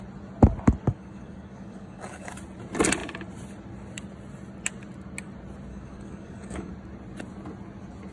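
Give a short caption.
Handling noise: scattered knocks, clicks and rubbing as a rubber floor mat on a tractor footboard is lifted, bent and pressed by hand.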